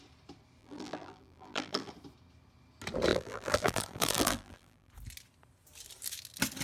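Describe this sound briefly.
An airsoft shotgun being loaded with BBs, heard as small plastic clicks and rattles.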